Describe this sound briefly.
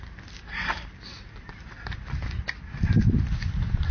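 Quick, light footsteps of a boxer's trainers tapping through an agility ladder on a rubber running track, as scattered short taps.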